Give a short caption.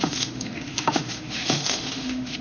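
A slotted spatula cutting into the crisp, browned cheese crust of a baked witlof gratin (chicory, ham and cheese) in a baking dish.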